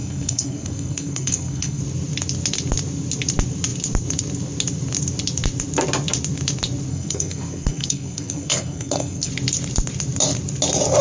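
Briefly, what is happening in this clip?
Whole cumin seeds, a bay leaf and dried red chillies tempering in hot oil in an iron kadai.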